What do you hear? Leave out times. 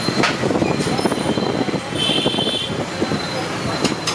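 Hot oil sizzling and crackling in a large kadai as masala vadas deep-fry, over steady street traffic noise.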